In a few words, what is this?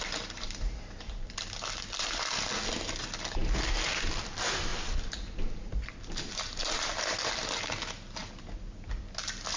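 foil wrapper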